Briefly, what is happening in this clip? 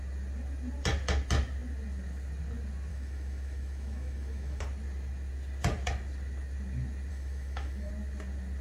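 A cooking spoon knocking against a coated pot while thick pumpkin soup is stirred.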